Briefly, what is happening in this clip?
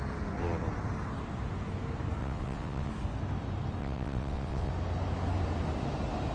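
City street traffic: cars and buses passing steadily.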